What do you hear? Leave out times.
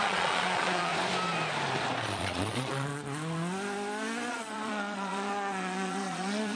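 Drift car engine revving hard over tyre squeal.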